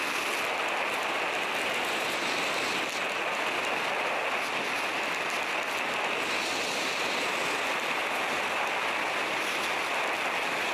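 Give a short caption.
Wind rushing over the camera's microphone and skis running on packed snow as a skier speeds down a groomed piste.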